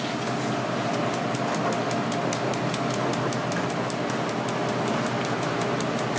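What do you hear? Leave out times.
A handheld metal mesh sieve being knocked to sift flour into a stainless steel bowl.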